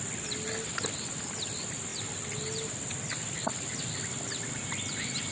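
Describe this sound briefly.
Tropical forest-swamp ambience: a steady high-pitched insect drone, with short bird chirps scattered throughout.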